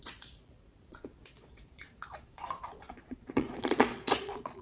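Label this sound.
chewing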